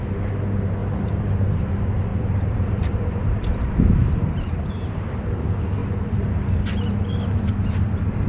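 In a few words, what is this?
ambience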